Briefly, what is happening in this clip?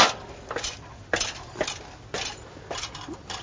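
Aluminium stepladder clanking and rattling as it is moved into place and climbed.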